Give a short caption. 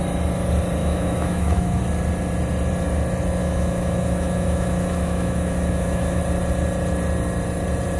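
Refrigeration machinery running with a steady, unchanging hum.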